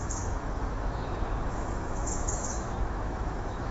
Plymouth, UK - Where the stream goes into a pipe, Kinterbury Creek
7 December 2013, 09:00